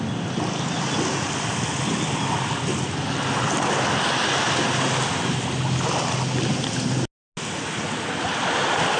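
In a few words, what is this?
waves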